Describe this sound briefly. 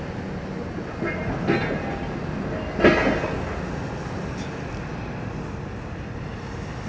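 Scania R730's V8 diesel truck running as it pulls a dump semi-trailer loaded with demolition debris away.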